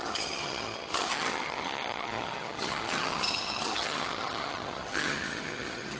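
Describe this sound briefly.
Squash rally.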